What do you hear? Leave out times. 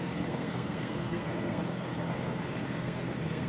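Brazing torch flame hissing steadily while a copper refrigerant line joint is heated and brazed with 15% silver solder.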